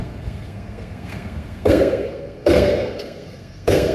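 Espresso portafilter knocked three times against a knock box to empty the spent coffee puck, each knock sharp with a short ringing decay. A light click comes just after the start.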